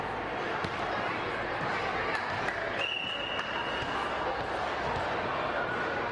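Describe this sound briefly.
Echoing indoor volleyball-gym ambience: repeated thuds of volleyballs bouncing and being hit on and over a hardwood court, with players' and spectators' voices and short high squeaks in the large hall.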